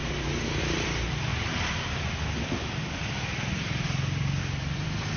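Street traffic: engines of passing motorbikes and cars running, a steady road hum with no single event standing out.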